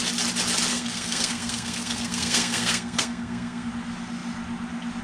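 Handling noise: rustling and crackling for about three seconds, then a single sharp click, over a steady low hum.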